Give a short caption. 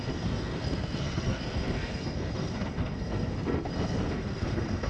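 The two Rolls-Royce Tay 611-8C turbofans of a Gulfstream G450 business jet running at low taxi power: a steady rushing noise with several high whining tones.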